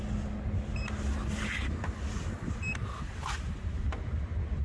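Soft clicks about once a second, some with a short high beep, from a handheld paint-thickness gauge taking readings against car bodywork, over a steady low rumble of wind on the microphone.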